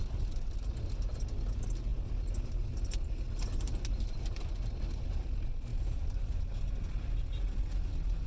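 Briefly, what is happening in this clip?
Steady low rumble of a car's engine and road noise, heard from inside the moving taxi, with faint light clicks and rattles.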